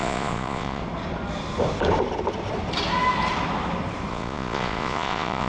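Ice hockey play close to the net: a steady hiss of skates scraping the ice, with a quick cluster of sharp stick and puck knocks about one and a half seconds in, another a second later and one more near the end.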